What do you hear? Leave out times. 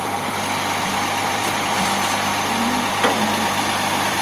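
2003 International 4400 bucket truck's diesel engine running steadily.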